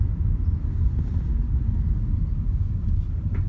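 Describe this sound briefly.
Steady low rumble of a car driving, with engine and road noise heard from inside the cabin and a few faint clicks.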